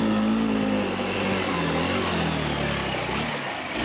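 Hero Xtreme 160R's single-cylinder engine running as the bike wades through a river. The engine note holds steady, then drops in pitch from about a second in, over water splashing around the wheels and the rider's feet.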